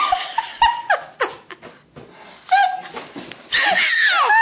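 People laughing and squealing in short bursts, with a long falling shriek near the end. A sharp knock sounds about a second in.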